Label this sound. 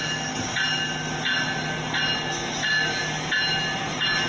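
bell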